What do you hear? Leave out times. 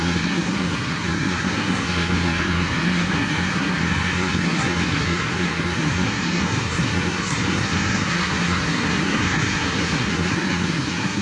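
Beechcraft King Air B200's twin Pratt & Whitney PT6A turboprop engines running at low power as the aircraft taxis: a steady low propeller hum with a turbine hiss above it.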